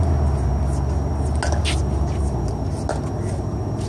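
Pickleball paddles hitting a plastic pickleball: two sharp pocks about a second and a half apart.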